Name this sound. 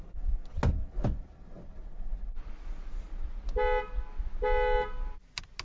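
car horn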